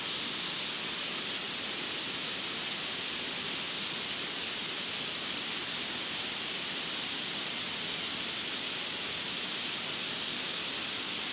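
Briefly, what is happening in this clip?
Steady rush of water pouring over a low concrete weir into a stream, an even hiss with no change throughout.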